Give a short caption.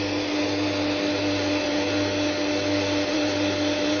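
Twin electric motors driving a homemade surfboard's jet drives, running with a steady whine.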